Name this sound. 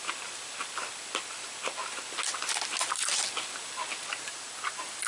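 eating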